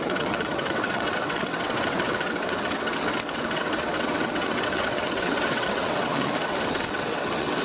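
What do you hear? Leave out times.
5-inch gauge live steam locomotive, a Metre Maid 0-6-2 version of the Sweet Pea design, running along the track with a rapid, steady exhaust beat and clatter of its wheels and motion.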